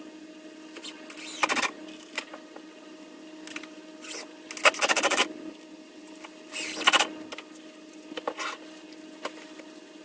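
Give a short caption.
Cordless drill driving screws into wooden boards in about six short bursts, with small knocks and clicks of the boards being handled between them, over a steady low hum.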